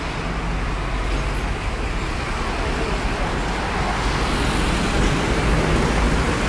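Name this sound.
traffic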